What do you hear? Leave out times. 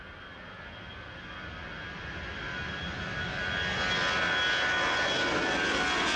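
Airbus A319 jet engines at takeoff power passing by: the sound builds to its loudest.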